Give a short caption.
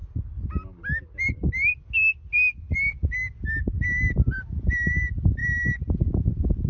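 Pet birds singing.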